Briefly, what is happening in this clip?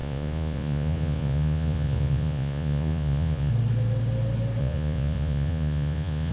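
Avanti West Coast Class 390 Pendolino electric train pulling out of the platform, a steady low hum with a faint rising whine as it accelerates away.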